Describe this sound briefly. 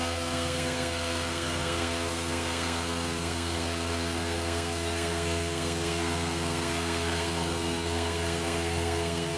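Helios Zeus CNC stone-milling center's spindle running steadily as its cutter mills a solid stone block under water-coolant jets: a steady machine hum made of several tones.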